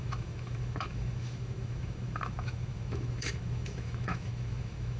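A few light, sharp clicks and taps, about five spread unevenly, from a plastic model car and its parts being handled and set down, over a faint steady low hum.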